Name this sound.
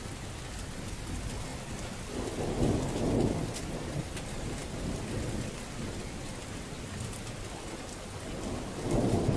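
thunderstorm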